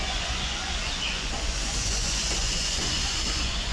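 Steady outdoor background noise: a low rumble under a high hiss that grows stronger about two seconds in, with no distinct single event.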